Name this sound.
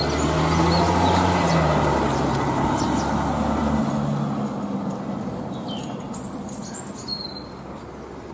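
vehicle engine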